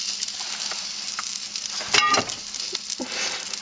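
Food sizzling in butter in a frying pan on a portable gas stove, a steady hiss throughout. A brief, louder, ringing sound stands out about two seconds in.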